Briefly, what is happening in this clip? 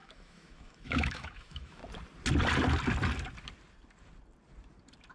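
Short bursts of splashing and rustling as a freshly caught bluegill is handled and unhooked.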